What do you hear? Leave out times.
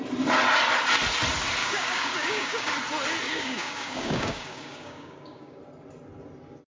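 Commercial flush valve toilet flushing.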